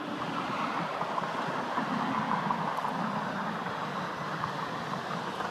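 Distant vehicle rumble with some wind on the microphone, swelling about one and a half to two and a half seconds in and then easing off.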